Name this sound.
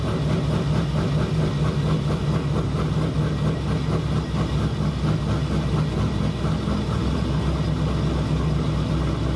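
car engine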